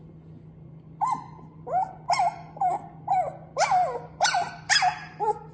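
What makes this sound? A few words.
puppy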